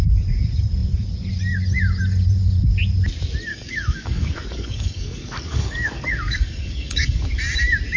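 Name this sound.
bird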